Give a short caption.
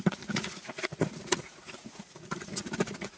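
Screwdriver backing wood screws out of a slotted metal grille lid on a wooden box: irregular clicks and knocks of the tip and screws against the metal.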